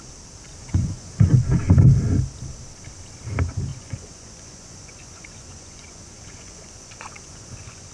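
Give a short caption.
Kayak paddling on calm, flat river water: a faint steady hiss with light drips and small splashes.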